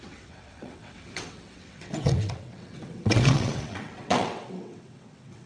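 An interior door being opened by its lever handle. There is a small click about one and a half seconds in, then three louder knocks and bumps of the latch and door over the next two seconds.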